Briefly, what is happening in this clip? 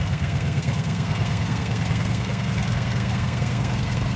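Radial engine of a 1920s Travel Air biplane idling steadily just after a hand-propped start, with small shifts in speed.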